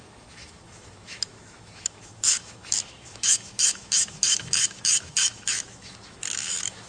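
Hand ratchet wrench clicking in a run of about ten short strokes, roughly three a second, then one longer stroke near the end, as a plug in the final drive hub of a CAT 259D3 compact track loader is turned.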